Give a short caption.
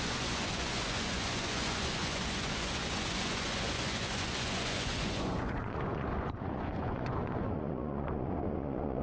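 Loud, steady rush of falling water.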